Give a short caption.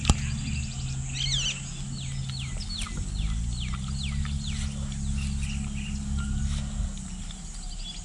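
Birds chirping.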